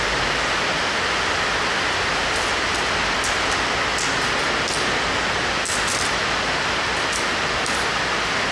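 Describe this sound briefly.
A steady, even rushing hiss.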